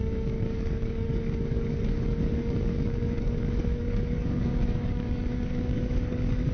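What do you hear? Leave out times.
Suzuki Katana 600's inline-four engine running at steady freeway cruise: a steady hum that creeps slightly up in pitch, under heavy wind rush on the helmet-mounted microphone.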